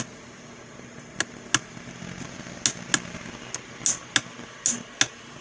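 About ten small plastic clicks from the push button on an XTAR VC2L charger being pressed and released, several in quick pairs, the loudest near the end, as the charging current setting is cycled.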